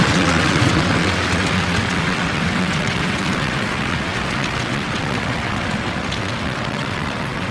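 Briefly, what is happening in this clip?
HO-scale model passenger train running along its track: a steady rolling noise of wheels on rails over a low motor hum.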